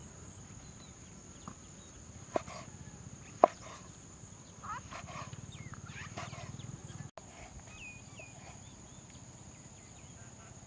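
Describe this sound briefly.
Cleaver chopping mushrooms on a wooden chopping board: sharp knocks of the blade striking the wood at irregular gaps, under a steady high-pitched hum.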